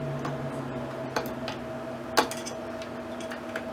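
Hand screwdriver turning a screw through a metal bracket into a 3.5-inch hard drive, making small metallic clicks and ticks. There is a sharper click right at the start and another a little past halfway, with fainter ticks between.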